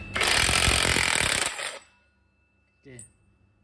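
Cordless impact wrench with a 39 mm socket rattling in rapid hammering blows for about a second and a half, breaking loose the centre nut of a scooter's clutch and torque-drive assembly, then stopping.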